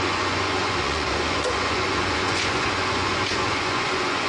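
A fan running steadily, an even hum and hiss, with a few faint light ticks about a second apart.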